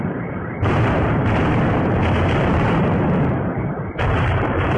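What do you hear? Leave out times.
Missile strike explosions heard through a surveillance camera's microphone.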